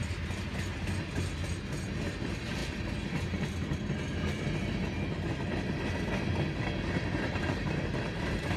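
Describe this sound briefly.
Freight train cars (covered hoppers and gondolas) rolling past at close range: a steady rumble of steel wheels on rail with repeated clicks as the wheels cross rail joints.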